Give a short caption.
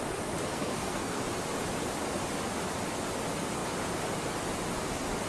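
Steady rush of river water running over rocks, an even hiss-like noise that does not change.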